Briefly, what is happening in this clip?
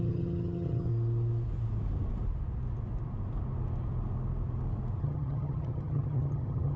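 Big single-turbo Mazda RX-7 rotary engine, heard from inside the cabin, pulling hard under boost.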